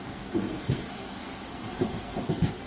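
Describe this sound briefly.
Short knocks and clacks of plastic bead storage cases being handled and set down, in three clusters.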